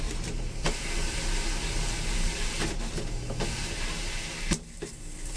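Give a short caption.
Elevator car in motion.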